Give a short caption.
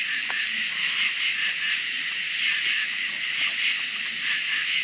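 Steady chorus of night insects, a dense high pulsing trill that never lets up, with a few faint clicks from raccoons feeding at a wooden table.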